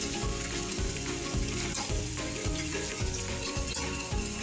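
Chicken pieces and sliced green chillies sizzling in hot oil in a non-stick frying pan, with a couple of light clicks from metal tongs as pieces are placed. Under the sizzle runs a faint low pulse, repeating a little less than twice a second.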